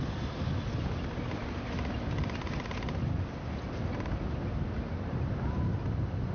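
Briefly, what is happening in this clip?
Wind buffeting the microphone over city street traffic noise: a loud, uneven low rumble with no clear single event.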